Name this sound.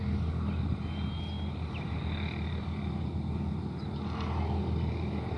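machine hum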